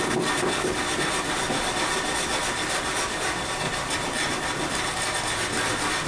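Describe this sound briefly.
Stainless steel milk jug of frothed milk being slid and swirled on the countertop.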